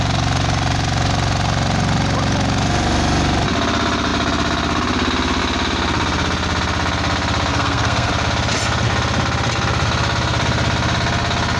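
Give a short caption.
Engine of a mini 4x4 stand-on loader running steadily under load as it pushes manure with its bucket, its pitch shifting a little as the machine works.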